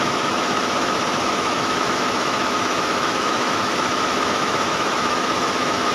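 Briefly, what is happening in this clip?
Diamond multi-head computerized embroidery machine running, its many needle heads stitching at once: a steady mechanical whirr with a constant high hum.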